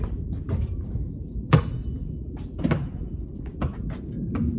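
Basketball striking the hoop and bouncing on a concrete driveway: a series of sharp thuds, the loudest about two seconds in, the next ones roughly a second apart, over a steady low rumble.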